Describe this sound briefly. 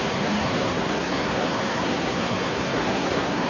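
Whitewater rapids rushing: a steady, loud, unbroken wash of water noise.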